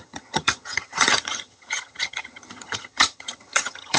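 Discs and a steelbook case's plastic disc tray being handled: a run of sharp plastic clicks, a brief scraping rustle about a second in, and two louder clicks near the end.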